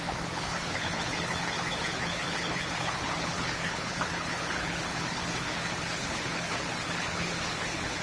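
Steady rain falling on gravel and running water, with a steady low hum underneath. A faint, high, rapid trill sounds briefly about a second in.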